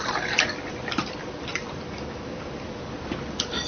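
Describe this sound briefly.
A drink poured from a glass bottle into a small glass, with scattered light clinks and drips as the glass fills and the bottle is set down.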